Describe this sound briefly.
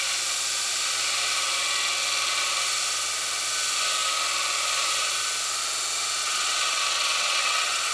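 A 2x42 Craftsman belt sander running with a forged leaf-spring steel chisel blank pressed against the belt, giving a loud, steady grinding hiss over the motor's hum.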